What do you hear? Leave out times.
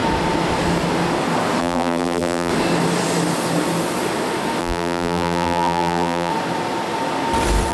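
Electric commuter train moving alongside a station platform.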